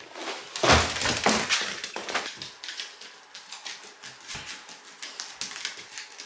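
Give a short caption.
Shiba Inu's claws clicking and scrabbling rapidly on a hardwood floor as the dog dances around.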